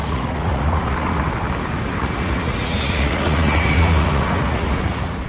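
Steady roar of heavy city traffic, fading out near the end.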